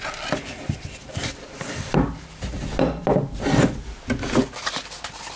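Two fixed-blade knives being set down on a wooden tabletop: light handling rubs and a few sharp knocks of steel and handles meeting the wood, about two to three and a half seconds in.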